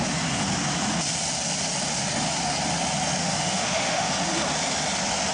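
Steady loud rushing hiss of a firefighting foam barrel (Purga-5) spraying a jet of air-foam, over the low drone of an engine running.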